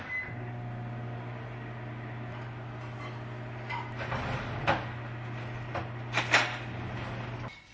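Microwave oven melting chocolate chips with coconut oil: the door clunks shut and a short beep sounds, then a steady hum for about seven seconds with a few small knocks, cutting off suddenly, followed by a beeping near the end.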